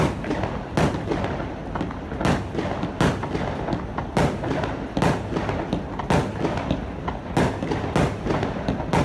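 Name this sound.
fireworks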